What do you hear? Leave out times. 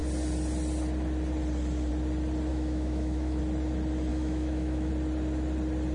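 Heavy diesel tipper truck engine running steadily at raised revs.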